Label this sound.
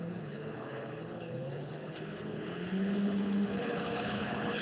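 race car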